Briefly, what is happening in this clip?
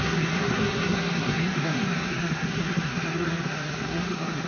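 Cuisinart CPK-17 stainless steel electric kettle heating water, its blue light on: a steady low rumble with a hiss, slowly getting quieter.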